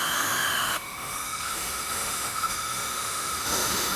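High-speed dental air-turbine handpiece running on a front tooth: a thin high whine over a steady hiss of air and water spray. About a second in it drops to a slightly quieter hiss with a lower steady tone.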